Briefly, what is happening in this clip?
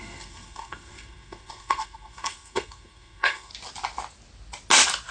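Small kit parts and plastic packaging handled on a workbench: scattered light clicks and crinkles.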